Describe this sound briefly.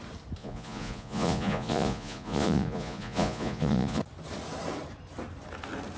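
A knife sawing and cutting through a corrugated cardboard box, with irregular scraping and rustling of the cardboard and a few sharp knocks as the box is handled and flattened on the floor.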